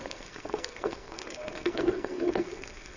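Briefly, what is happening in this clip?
Egg omelette sizzling in a rectangular pan over a gas burner, with a plastic spatula tapping and scraping against the pan several times.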